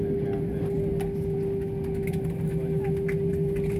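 Airbus A320-family jet heard from inside the cabin while taxiing: the engines at idle make a steady hum with two held tones, one mid-pitched and one low, over a rumble.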